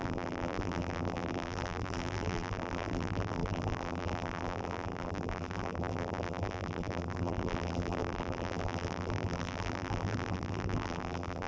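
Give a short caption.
Aprilia Tuono 1000 R's 60° V-twin engine.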